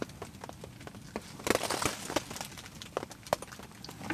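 Scattered sharp crackles and pops, with a short hiss about one and a half seconds in, from frozen meatballs starting to fry in a little oil in a pan on a wood-burning tent stove, together with the crackle of the stove's wood fire.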